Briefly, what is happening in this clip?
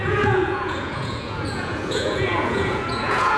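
A basketball dribbled on a hardwood gym floor, with many voices of players and spectators calling out throughout, echoing in a large gym.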